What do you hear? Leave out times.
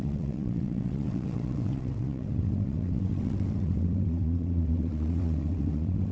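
Steady low drone of a large motor yacht's engines passing offshore.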